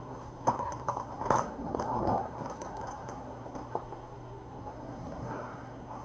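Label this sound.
handling objects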